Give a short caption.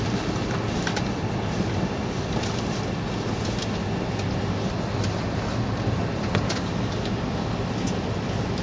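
Steady running noise of a Tohoku Shinkansen "Hayate" train heard inside the carriage: a low, even rumble of wheels on rails with faint clicks.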